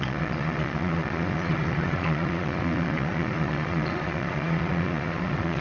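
A steady rumbling noise with a low hum running underneath, with a few faint light clicks.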